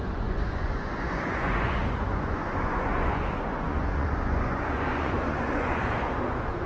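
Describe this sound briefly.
Car driving on a town road: a steady low rumble of engine and tyres, with about six louder whooshes that swell and fade as other vehicles pass.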